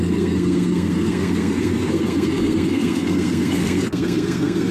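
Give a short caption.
Kubota DC-70 combine harvester running steadily as it cuts and threshes rice: a continuous, even diesel engine and machinery hum.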